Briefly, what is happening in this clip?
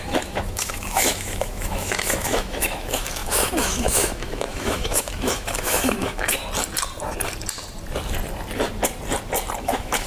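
Close-miked biting and chewing of crisp, sesame-rimmed baked pastries: continual crunching and crackling as the pastry is bitten and chewed.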